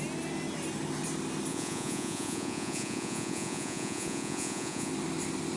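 Towboat engine running steadily under way, a constant hum under the rushing hiss of the churning wake water.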